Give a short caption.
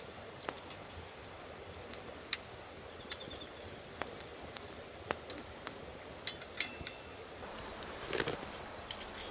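Wood campfire crackling.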